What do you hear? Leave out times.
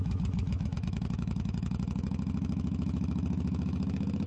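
Yamaha V Star 1300 V-twin running through loud drag pipes while the bike rides along at a steady pace.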